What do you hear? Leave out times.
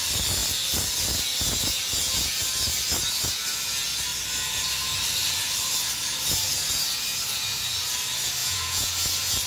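Handheld angle grinder grinding a welded steel gate frame.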